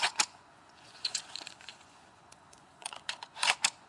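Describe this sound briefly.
Irregular crackling and rustling close to the microphone.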